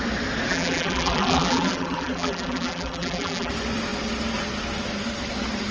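Floodwater rushing and gurgling down into a curbside storm drain grate that has just been cleared of a leaf clog, over a steady low hum. The rush swells briefly about a second in.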